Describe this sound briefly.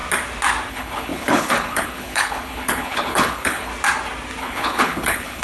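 A table tennis drill.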